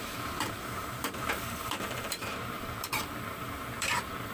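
Chayote and chicken breast being stir-fried in a stainless steel wok: a stirring utensil scrapes and clinks against the pan every half second or so over a steady sizzle. The sharpest clinks come at the start and about four seconds in.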